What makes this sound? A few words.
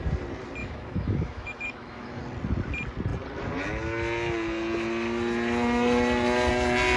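model airplane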